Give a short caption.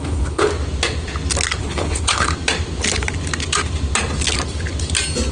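Dishes and metal utensils clinking and knocking as they are handled in a kitchen.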